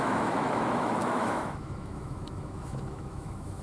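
Road and tyre noise heard from inside a moving car. It drops off suddenly about two seconds in, leaving a quieter low rumble.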